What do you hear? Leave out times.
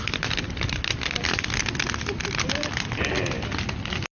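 Wood bonfire crackling, with many irregular sharp snaps and pops, and faint voices of people talking in the background.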